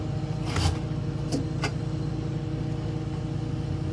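A dress and its hanger being handled: a short rustle of fabric, then two light clicks as the hanger goes back onto the clothing rack, over a steady low hum.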